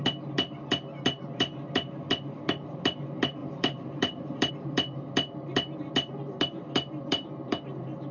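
Hand hammer striking red-hot Damascus steel on an anvil at a steady pace of about three blows a second, each blow with a short metallic ring. The blows draw out the shape of a paring knife blade from the billet.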